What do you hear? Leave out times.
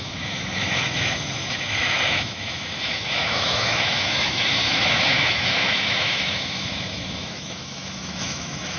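Gas welding torch flame hissing steadily as it heats a steel shaft and melts in a brass filler rod, growing louder in several stretches.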